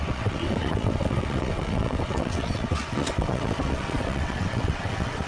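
Caterpillar D4 bulldozer's diesel engine running just after starting, a steady low rumble heard from inside the cab, with a few faint clicks about midway.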